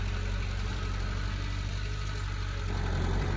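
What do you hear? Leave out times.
Komatsu D20P bulldozer's diesel engine running steadily.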